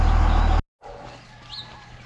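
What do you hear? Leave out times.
Bus engine running at the curb, a loud steady rumble.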